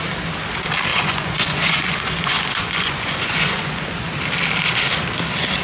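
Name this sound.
plastic packet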